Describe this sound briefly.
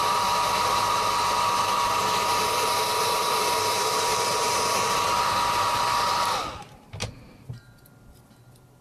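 Hot-air blower running steadily, a rushing blow with a steady whine from its fan motor that rises briefly as it spins up.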